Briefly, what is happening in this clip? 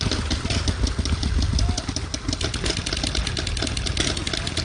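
Paintball markers firing in rapid strings of sharp pops, one shot after another in quick succession.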